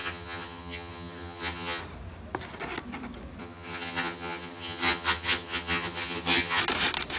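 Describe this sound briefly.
Scissors snipping construction paper, with the paper rustling and crinkling as it is handled, in bouts with short quiet gaps between.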